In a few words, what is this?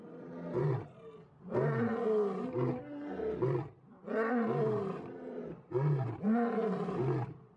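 lion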